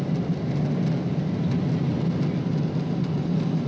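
Steady cabin drone of a Boeing 777 airliner in cruise, engine and airflow noise heard from inside the cabin, with most of its weight in a low hum.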